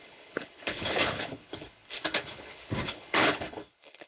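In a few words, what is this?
coconut shell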